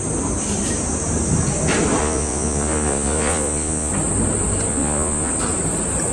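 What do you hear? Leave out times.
Steady high-pitched insect drone, with a few faint light clicks.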